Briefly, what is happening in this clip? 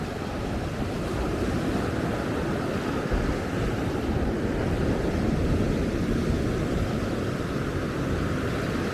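Sea surf washing steadily onto a sandy beach.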